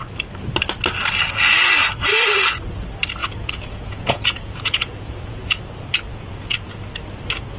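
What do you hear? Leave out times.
Small clicks and scrapes of a thin plywood clock hand and its plastic centre cap being pressed onto the spindle of a clock movement.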